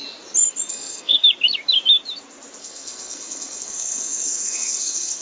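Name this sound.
birds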